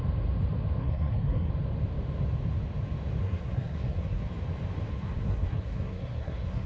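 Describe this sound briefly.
Wind buffeting a chest-mounted action camera's microphone: a loud, steady low rumble.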